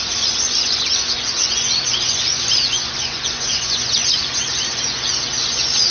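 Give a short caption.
Many Zosterops white-eyes (pleci) chirping and twittering at once, a dense, unbroken chatter of quick high calls, over a steady low hum.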